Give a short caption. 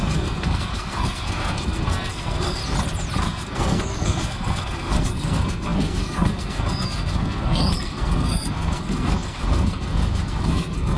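A fishing boat's engine running steadily, with irregular clatter from the net hauler and the gillnet as it is pulled aboard.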